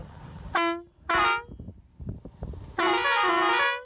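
Vehicle horn honking three times: two short honks about a second in, then a long honk near the end, over the low rumble of the vehicle driving on a dirt road.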